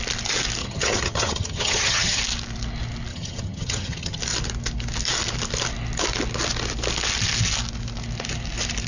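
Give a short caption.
Foil wrappers of 2019 Panini Unparalleled Football trading-card packs crinkling in irregular bursts as the packs are handled and opened.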